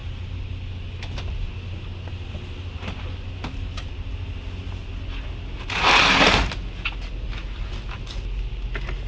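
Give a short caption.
Framed pictures being flipped through by hand, with several sharp clacks of frames knocking against one another, over a steady low hum.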